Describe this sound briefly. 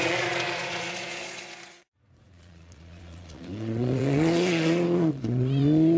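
Side-by-side rally buggies' engines revving hard on dirt, in a run of short separate shots: in each the engine note climbs and drops with throttle and gear changes, and each cuts off suddenly.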